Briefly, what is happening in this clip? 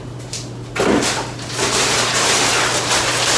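Off-screen handling noise as someone fetches a package.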